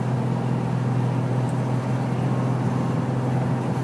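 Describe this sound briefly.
Car driving on a highway.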